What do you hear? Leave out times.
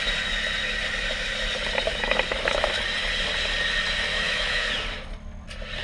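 Electric drive motors of a small tracked, tethered tunnel-inspection robot whining steadily as it crawls through a pipe. The whine stops briefly a few times and climbs in pitch as it starts off again.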